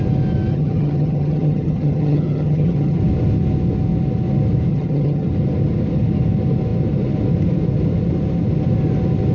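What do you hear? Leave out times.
Airliner jet engines at takeoff power, heard inside the cabin as a loud, steady rumble with a constant whine held at one pitch, through the takeoff roll and climb-out.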